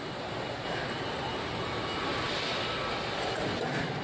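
Steady machinery noise of a car body-assembly shop floor, with industrial robots and plant running, and one sharp knock about four seconds in.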